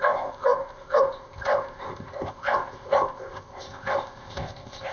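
Dog barking over and over during rough play, short sharp barks about two a second; it is play-barking, not a fight.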